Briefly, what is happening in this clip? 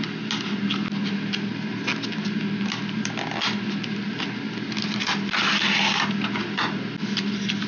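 Packaging being handled and opened.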